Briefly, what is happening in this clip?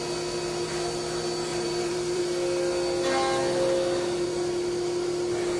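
CNC machining centre milling clearance slots into the lifter bucket bores of an RB26 aluminium cylinder head under coolant spray.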